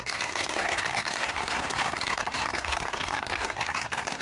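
A large group of people applauding: many hands clapping steadily.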